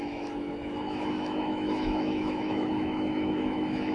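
Steady droning mechanical hum with a few fixed tones, like a motor running in the room.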